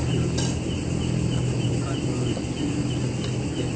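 Steady chirring of night insects, over a constant low hum, with a few faint clicks and one sharp click at the very end.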